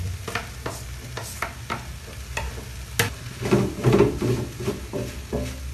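Chopped bell peppers pushed off a plastic cutting board into a metal frying pan, then a wooden spoon stirring and scraping the pan, over steady sizzling. Many sharp taps and scrapes, the loudest about three seconds in.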